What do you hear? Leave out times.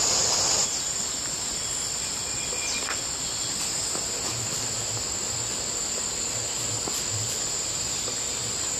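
Steady high-pitched chorus of insects in forest undergrowth, faint throughout.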